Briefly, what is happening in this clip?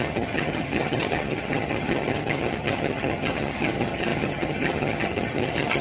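A small fishing boat's engine running steadily under way, a fast, even chugging.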